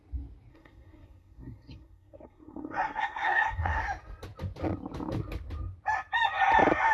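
Chicken calls: two long, loud, pitched calls about a second each, some three seconds apart. A scatter of sharp clicks and low knocks falls between them.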